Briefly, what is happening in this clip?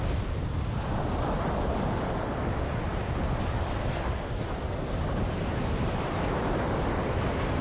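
Sea waves breaking and washing up a sandy beach.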